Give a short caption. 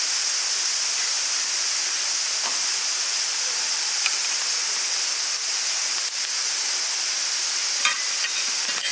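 Steady high-pitched chorus of summer insects.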